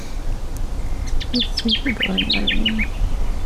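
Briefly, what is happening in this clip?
A bird singing in three short phrases, each a quick run of repeated notes falling in pitch, under a steady low rumble.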